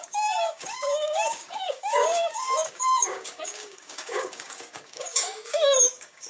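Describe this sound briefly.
A litter of six-week-old Weimaraner puppies whining and squealing, many short high calls overlapping in a rapid, almost continuous chatter.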